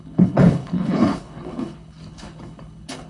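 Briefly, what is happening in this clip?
A new automotive wiring harness being unravelled by hand: the bundle of wires and its fuse block rustle and knock against a folding table, with several sharp thunks.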